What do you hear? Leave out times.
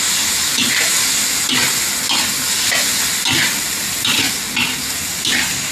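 Sliced bamboo shoots and pork sizzling in a steel wok while a metal spatula stir-fries them.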